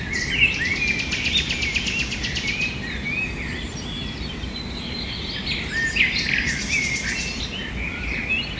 Unnamed Road, Berlin, Germany - Dawn chorus with fox barks, a nightingale, blackbirds and other species
Dawn chorus day.